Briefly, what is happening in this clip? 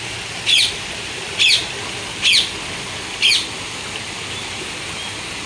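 Birds chirping in an aviary.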